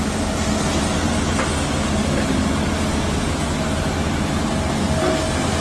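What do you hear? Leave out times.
Diesel engines and hydraulics of crawler excavators, a SANY and a Doosan, running steadily as they dig: a continuous deep rumble.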